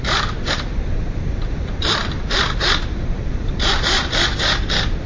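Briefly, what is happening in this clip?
Slide hammer on a hub puller bolted to the front wheel hub: sharp metal knocks in quick clusters of three to five.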